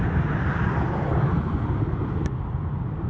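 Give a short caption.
Southwest Airlines Boeing 737 taking off and climbing out, its jet engines at takeoff thrust: a steady jet noise.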